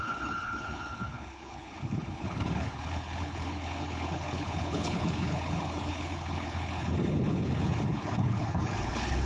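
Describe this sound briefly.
Dennis Eagle side-loader garbage truck collecting wheelie bins: its diesel engine idles and revs up in bouts to drive the hydraulic lifting arm, with short air-brake hisses.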